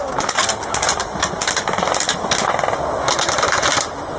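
Airsoft rifles firing in short rapid bursts of sharp clicks, easing off about three and a half seconds in.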